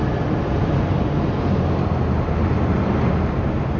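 Rover P6 3500's V8 engine running at a steady cruise with a low, even hum, heard from inside the cabin along with road and wind noise.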